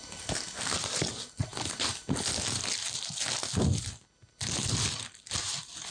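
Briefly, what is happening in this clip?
Clear plastic shrink wrap being torn open and peeled off a cardboard product box, crinkling and crackling in uneven spurts with a couple of short pauses.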